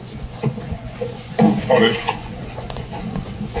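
A man's muffled vocal grunts and cries as a hand is clamped over his mouth and he is gagged, loudest between about one and a half and two and a half seconds in.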